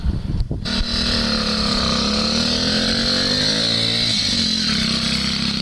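Small two-stroke moped engine running as the moped rides past, a buzzing engine note with a high whine over it; the revs rise and fall once about three and a half seconds in. Before that, a second of rumbling noise on the microphone.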